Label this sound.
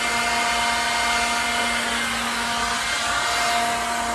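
power sander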